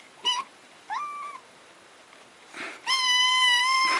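Grey-and-white kitten meowing: a short high meow and a rising meow in the first second and a half, then one long meow near the end.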